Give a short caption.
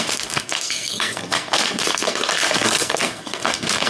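A shiny foil blind bag being torn open and handled, crinkling irregularly throughout.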